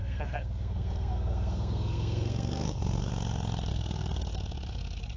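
Motorcycle riding past close by, its engine growing louder to a peak about two seconds in and then fading as it moves away.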